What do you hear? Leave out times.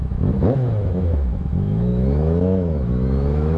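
Yamaha Tracer 900 GT's three-cylinder engine pulling away from a stop and accelerating.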